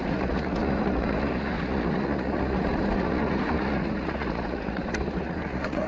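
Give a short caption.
Mountain bike rolling over rocky singletrack: steady tyre noise on dirt and rock, with scattered clicks and rattles from the bike.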